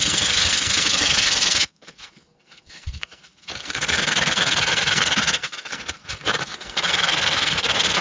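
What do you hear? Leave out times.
A yellow sanding pad is rubbed by hand over the rusty, pitted metal canister of a hand-crank ice cream maker, stroke after stroke, as surface rust is taken off. The rubbing runs in long stretches broken by short pauses.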